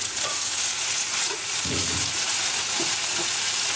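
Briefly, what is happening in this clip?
Chicken gravy sizzling steadily in a cooking pot, with a few light clinks of a spoon against the pot.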